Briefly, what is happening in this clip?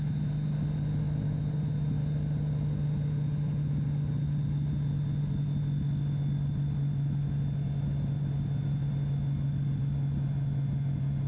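Touring motorcycle cruising at a steady speed: a constant low engine hum with road and wind noise, and a faint steady high whine above it.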